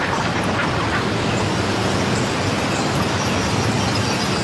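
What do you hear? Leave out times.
A steady rushing outdoor ambience fills the first two-thirds.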